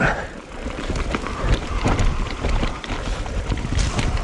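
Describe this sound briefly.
Mountain bike rattling down a trail over wet roots and leaves: tyres running on dirt, with repeated sharp knocks and clatter from the bike.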